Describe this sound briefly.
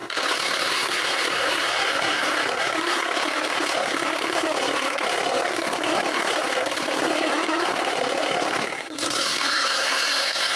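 A gouge cutting into a spinning spalted ash bowl blank on a wood lathe: a steady scraping cut as shavings come off.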